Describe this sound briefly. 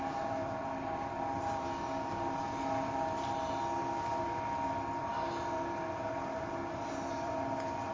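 Electric tram running, heard on board: a steady whine of several tones over the rumble of wheels on the rails, with a few faint clicks.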